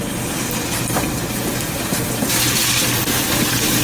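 Hot oil sizzling as raw empanadas are laid into a frying pan. The sizzle swells about two and a half seconds in as a second empanada goes into the oil.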